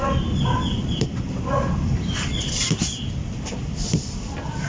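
Three sharp clicks as hands work the lead wires on an electric fan motor's copper-wound stator, over a steady low background rumble. Chickens call faintly in the background.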